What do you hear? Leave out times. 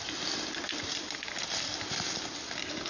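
Irregular clicks, crackles and rustling of handling noise as a trail camera is fitted and strapped to a tree trunk, with brush and bark brushed against.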